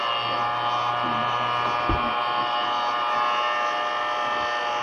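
Electric heat gun running steadily, its fan motor giving a level whine over a low hum while it heats the phone to soften the adhesive. A single short knock about two seconds in.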